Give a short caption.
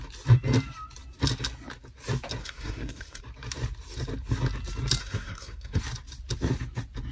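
Screwdriver and plastic parts clicking and knocking as the leg housing of an R2-D2 toy droid is pried apart to free a screw. A few short, high, arching squeals come through.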